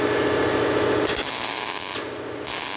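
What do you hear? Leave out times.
MIG welder laying a string of short stitch welds on sheet steel, each a brief crackling burst with short gaps between.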